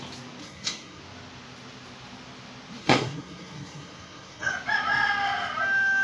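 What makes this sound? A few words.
rooster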